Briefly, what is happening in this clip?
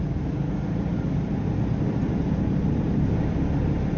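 Truck engine running steadily at cruising speed, heard from inside the cab, with road noise.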